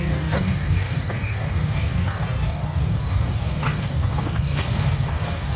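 Steady, unbroken high-pitched drone of an insect chorus, over a low rumble and a few faint clicks.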